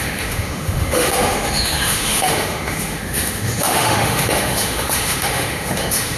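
Badminton rally: a few sharp racket strikes on a shuttlecock, irregularly spaced about a second or more apart, the loudest about three and a half seconds in.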